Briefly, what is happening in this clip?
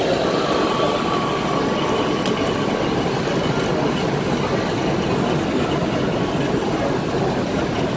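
OLED screen lamination machine starting its vacuum cycle.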